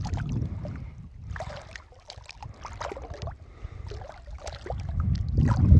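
Water splashing and dripping as a cast net's rope is hauled in by hand through the water, in scattered small splashes. Wind rumbles on the microphone, growing stronger about five and a half seconds in.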